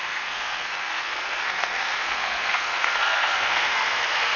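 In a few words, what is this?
audience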